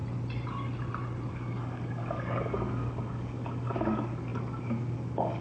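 Liquid poured from a plastic measuring cup into a glass carafe, faintly filling the bottle. A sharp knock comes near the end.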